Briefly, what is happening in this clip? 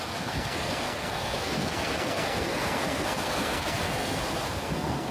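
Sea surf breaking and washing up a sandy beach.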